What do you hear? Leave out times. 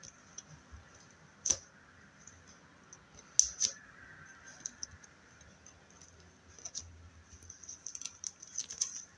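Slime being squished and poked by hand: irregular small sticky clicks and pops.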